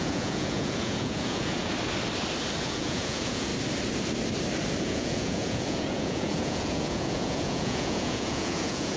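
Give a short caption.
Ocean surf: waves breaking and washing in as a loud, steady rush with no single break standing out.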